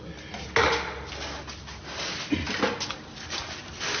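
Shop work noise: a single sharp, loud clank about a second in, then lighter knocks and scraping of tools and parts.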